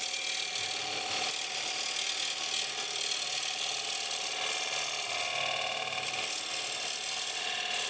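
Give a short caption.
Bowl gouge cutting cherry wood spinning on a lathe: a steady, continuous scraping hiss of a push cut or shear cut smoothing the bowl's shape.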